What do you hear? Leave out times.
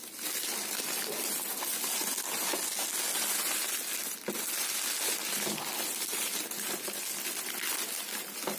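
Plastic courier mailer bag crinkling and tearing as it is pulled open by hand, with bubble-wrap packing rustling.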